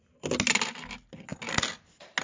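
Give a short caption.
Plastic Lego bricks clattering and clicking against each other in three short bursts, the last with several sharp clicks.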